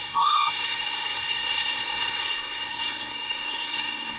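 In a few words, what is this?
monkey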